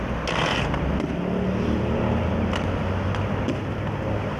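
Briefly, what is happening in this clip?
Inline skates landing and rolling on stone and pavement.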